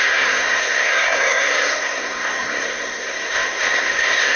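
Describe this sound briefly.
Giraud powered case trimmer cutting a .308 brass case: the electric motor runs while the case is pushed down onto the spinning carbide cutter, which trims and chamfers the neck in one step.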